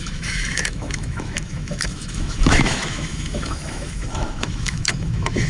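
Rod and spinning reel being worked to jerk and retrieve a lure: scattered light clicks and handling noise over a steady low rumble, with a louder thump about two and a half seconds in.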